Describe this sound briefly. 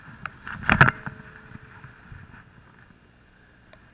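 Muffled handling noise from working a spinning rod and reel: faint rubbing and small clicks.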